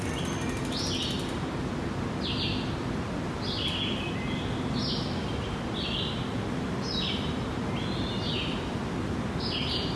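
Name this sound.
bird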